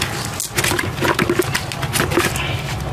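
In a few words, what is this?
net handling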